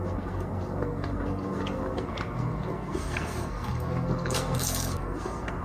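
A person chewing a crisp, buttery minced-meat börek topped with egg: quiet crunching and mouth sounds.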